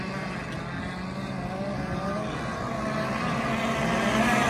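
Several radio-controlled racing boats running flat out. Their engines make high whines that waver in pitch as the boats race, and the sound grows louder in the last couple of seconds as the boats come closer.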